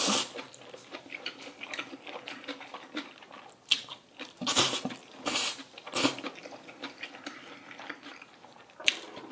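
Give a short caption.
Eating sounds: jjajang ramyeon noodles slurped and chewed, with chopsticks and a spoon clicking and scraping on a ceramic plate. Several louder slurps stand out among the many small clicks.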